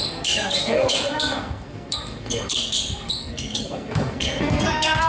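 A basketball bouncing on a painted concrete court during play, a series of short thuds, mixed with talk from players and spectators and a cough about two and a half seconds in.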